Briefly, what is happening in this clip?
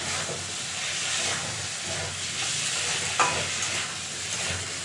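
Aloo posto (potatoes in poppy-seed paste) sizzling in hot oil in a kadai while a metal ladle stirs and scrapes the pan, with an occasional sharp clink.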